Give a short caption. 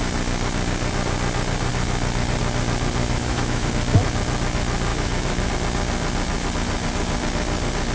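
A steady low hum with an even hiss underneath and no speech.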